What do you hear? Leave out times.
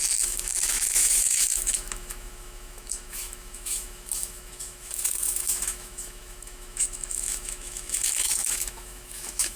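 Plastic wrapper crinkling and tearing in rustling bursts.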